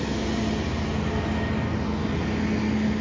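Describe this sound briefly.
Road traffic going by on a busy avenue.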